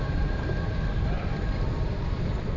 Jiaotong University Station, Shanghai - walking in the station
walking in the station, Binaural recording, Zoom H6+ Soundman OKM II